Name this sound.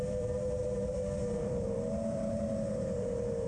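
drone motors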